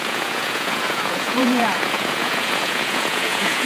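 Steady rain pattering on an open umbrella held just by the microphone.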